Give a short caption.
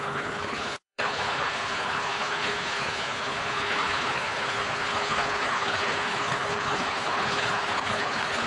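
Fendt 724 tractor and Krone BigPack 1270 VC large square baler working together while baling straw.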